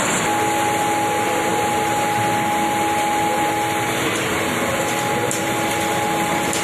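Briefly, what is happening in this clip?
Olive oil mill machinery running steadily.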